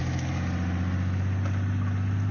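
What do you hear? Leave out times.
Ram pickup truck's engine held at steady revs under load as the truck backs out of soft sand and mud ruts, its pitch creeping slowly higher.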